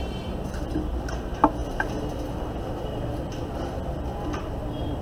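Steady low hum of a workbench room, with a sharp click a little under one and a half seconds in and a fainter click just after it.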